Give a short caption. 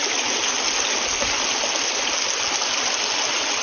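Shallow stream trickling and splashing over rocks, a faint, steady rush of water.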